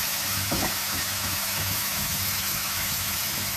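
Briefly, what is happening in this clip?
Onion-tomato masala with ground spices sizzling and frying in a nonstick pan while a wooden spatula stirs and scrapes through it.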